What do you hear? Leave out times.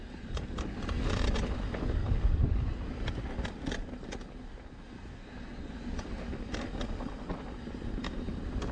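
Mountain bike rolling fast down a dirt trail: a steady rumble of tyres on dirt and wind on the microphone, with sharp clacks and rattles from the chain and frame over rocks and bumps, several of them in quick clusters.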